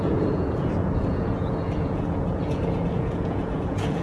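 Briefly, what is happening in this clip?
A person climbing down a steel ladder.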